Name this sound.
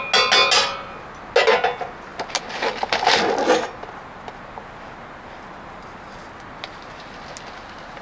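cooking pot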